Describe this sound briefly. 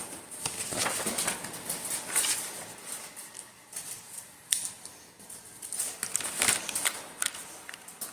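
Felt-tip marker scratching across paper in irregular strokes, with a few sharp taps.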